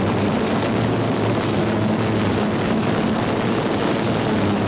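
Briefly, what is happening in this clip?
Blade 350 QX quadcopter's four brushless motors and propellers, heard up close from its onboard camera.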